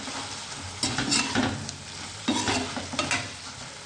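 Okra and masala frying in a pan with a steady sizzle, stirred with a few sharp scrapes against the pan.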